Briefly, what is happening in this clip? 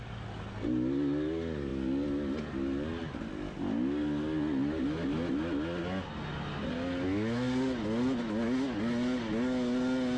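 Husqvarna TE300i two-stroke single-cylinder dirt bike engine under riding load.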